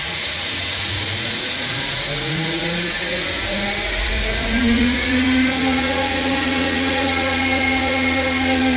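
Homemade 2x72 belt grinder, driven by a 2.5 hp DC treadmill motor on an MC2100 controller, switched back on and ramping up to its saved full speed. The motor's whine rises in pitch over about five seconds, then holds steady.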